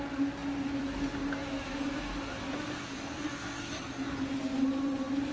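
Small engine running at a steady speed, an even hum.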